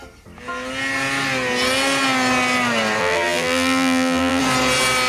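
Snowmobile engine running hard at high revs while the sled ploughs through deep powder. It starts about a second in, dips in pitch around the middle and climbs back.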